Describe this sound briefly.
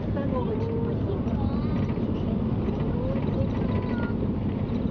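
Steady engine and road noise inside a moving bus, with voices talking at intervals over it.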